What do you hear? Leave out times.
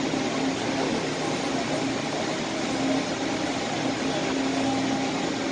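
Steady mechanical droning hum with a held low tone that fades in and out.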